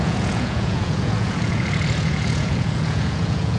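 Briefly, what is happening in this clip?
Radial engines of Douglas DC-3/C-47 Dakotas taxiing past one after another, a steady, deep propeller drone.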